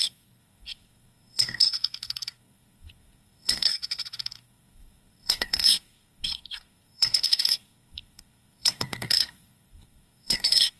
Sound effects > Objects / House appliances
OBJMisc-Blue Snowball Microphone, MCU Bottle Cap, Drop Nicholas Judy TDC
A bottle cap dropping.
bottle, Blue-Snowball, cap, drop, foley, bottle-cap, Blue-brand